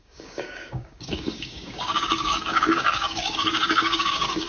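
Toothbrush scrubbing teeth in quick strokes, starting about one and a half seconds in.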